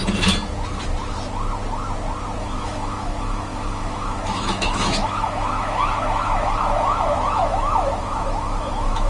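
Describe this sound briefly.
A siren in fast yelp mode.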